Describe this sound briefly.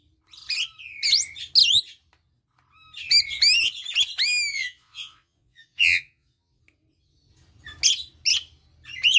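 Asian pied starling singing at close range.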